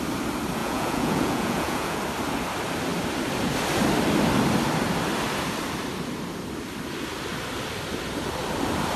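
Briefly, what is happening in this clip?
Small sea waves breaking and washing up a sandy shore.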